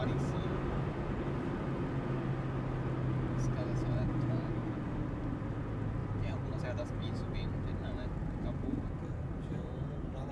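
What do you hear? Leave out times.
Car engine and road noise heard inside the cabin at highway speed.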